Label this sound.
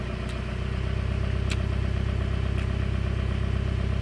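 engine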